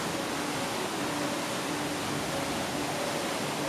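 Fast-flowing muddy forest stream rushing over rocks, a steady loud roar of water.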